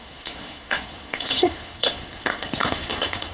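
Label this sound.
baby mouth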